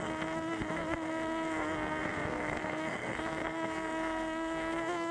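Multirotor drone's electric motors and propellers whining steadily in flight, heard through the onboard camera's microphone, with a brief wobble in pitch near the end.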